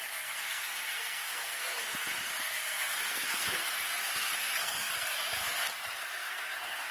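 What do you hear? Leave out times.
HO scale model trains running on the track: a steady whirring hiss from the small motors and metal wheels on the rails.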